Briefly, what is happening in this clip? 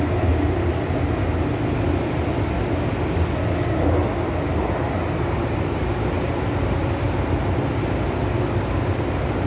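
MTR M-Train electric multiple unit running, heard from inside the passenger car: a steady, loud rumble of wheels on rail and running gear.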